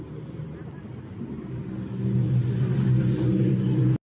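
City street traffic: a motor vehicle's engine running close by, growing louder about two seconds in as it comes nearer.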